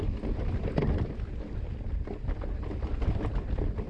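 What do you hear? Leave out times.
Wind buffeting an action camera's microphone while a mountain bike rides a rough dirt trail, with tyre noise and frequent knocks and rattles from the bike over bumps. The rumble swells and eases over the ride.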